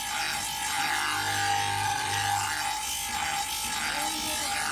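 Electric bench grinder's abrasive wheel grinding rust off the steel blade of a boti (curved Bengali cutting blade): a steady whine under a harsh grinding hiss that swells and eases every second or so as the blade is pressed and drawn across the wheel.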